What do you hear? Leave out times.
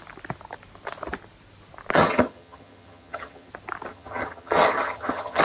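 Plastic bubble wrap crinkling as it is pressed and squeezed.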